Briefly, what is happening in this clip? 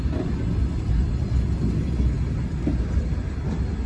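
Freight wagons rolling past on a siding: a steady low rumble of steel wheels on rail.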